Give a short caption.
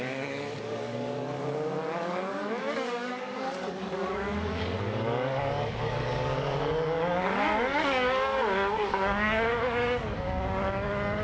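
Sport motorcycle engine accelerating through the gears, heard from the rider's seat. The pitch climbs with each pull and drops at every gear change, several times over.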